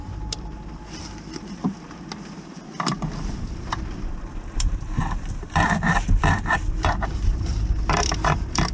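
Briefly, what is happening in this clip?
Socket ratchet clicking in short quick runs as bolts at the release bearing in a gearbox bellhousing are turned, with metal clinks and handling knocks.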